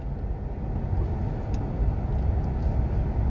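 Steady low rumble of a car's engine and tyres heard from inside the cabin while driving slowly along a town street.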